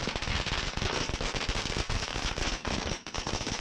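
Ground fountain firework spraying sparks with a dense, rapid crackle of small pops, thinning a little near the end.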